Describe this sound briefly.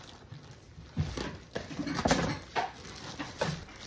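Packaging being handled.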